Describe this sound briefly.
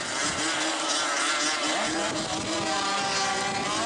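Several small two-stroke 50cc moped engines revving hard and accelerating, their pitch rising and falling, with more than one engine heard at once.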